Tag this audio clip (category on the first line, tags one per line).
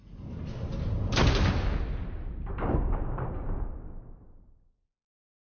Sound effects > Other
bunker
clang
closing
door
echoing
fortress
gate
heavy
industrial
large
metal
resonant
scraping
sealing
secure
slam
thud
vault